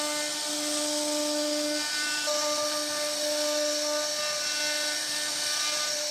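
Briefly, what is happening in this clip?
CNC router spindle whining at a steady high pitch while its bit carves a relief pattern into a wooden door panel, with a continuous hiss of cutting. The whine wavers and breaks up now and then as the cutter works through the wood.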